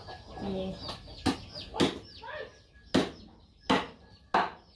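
A large knife chopping cooked chicken on a wooden cutting board: five sharp chops, spaced about half a second to a second apart.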